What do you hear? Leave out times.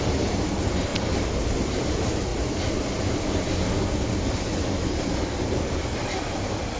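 Kita-Osaka Kyuko 9000 series subway train running, heard from inside the car: a steady rumble with rail noise.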